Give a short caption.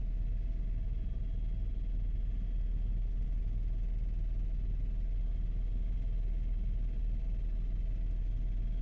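Helicopter in flight heard from inside the cabin: a loud, steady low rumble of rotor and engine with a faint constant high whine over it.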